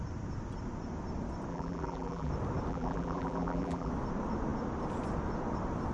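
Steady low rumble of road traffic crossing the bridge overhead.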